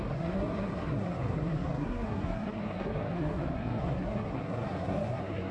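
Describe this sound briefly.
Rental go-kart running flat out round an indoor track, heard from onboard: a steady motor note that drifts up and down with speed through the corners, over loud road and rushing noise.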